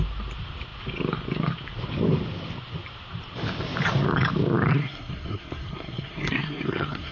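A cat chewing and crunching dry kibble, in irregular bursts with short pauses between mouthfuls.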